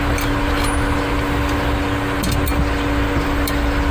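A few sharp metal clicks and knocks from fastening a car seat's mounting lock back in place, the loudest cluster about halfway through, over a steady low hum with a constant tone.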